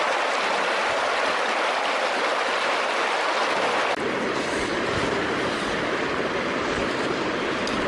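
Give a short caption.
Steady rush of a small trout stream running shallow over stones.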